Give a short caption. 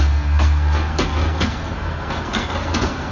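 Passenger train coaches rolling past close by, their wheels clicking steadily over rail joints and welds.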